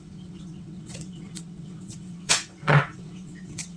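Black electrical tape pulled off its roll in one short sharp rip, about two and a half seconds in, among light handling clicks.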